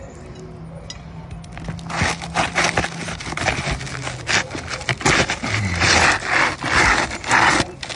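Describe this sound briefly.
Asphalt roof shingles scraping and rubbing as a flat pry bar is worked under them to break their seal strips and lift them, in a brittleness test of aged shingles.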